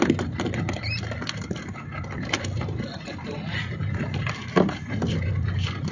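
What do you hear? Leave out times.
Fishing tackle being handled in a small boat: scattered clicks and rustles of line and hook against a low wash of wind and water.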